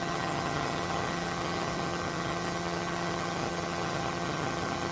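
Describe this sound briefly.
Brand-new oil-lubricated Craftsman air compressor running steadily on its first fill of the tank, its pump and motor giving a constant pitched drone.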